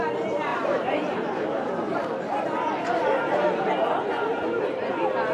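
Several people talking and calling out over one another at once: the chatter of football spectators close to the microphone.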